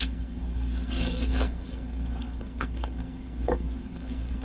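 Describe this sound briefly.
Close-miked mukbang eating of chicken hamonado (braised chicken leg) and rice: irregular wet mouth clicks and smacks from chewing and biting, with one longer smack late on, over a steady low hum.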